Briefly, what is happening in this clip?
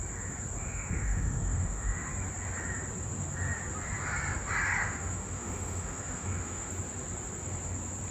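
Birds calling in the background.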